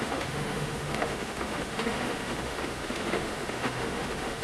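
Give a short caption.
Steady rain pattering on a windowpane, a dense even hiss of drops.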